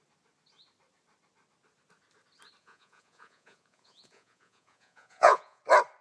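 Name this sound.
dog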